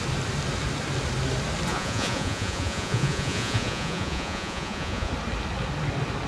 River Drava, Maribor, Slovenia - bridge fountain from the surface
same fountain recorded from the surface - recording started just a minute after the underwater one. in the background you can here the evening's euro2012 match via big screen tvs in all the bars along the river.